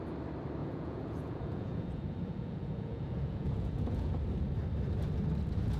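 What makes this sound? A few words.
airliner cabin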